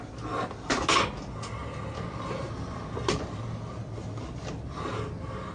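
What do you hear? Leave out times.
Metal encoder bracket and loose hose clamps clicking and knocking against a dome drive motor as the bracket is worked into place by hand.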